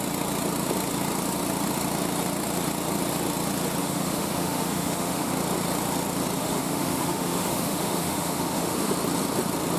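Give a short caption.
Small gasoline engine of a homemade motorized dog sled running steadily while under way, with no change in speed.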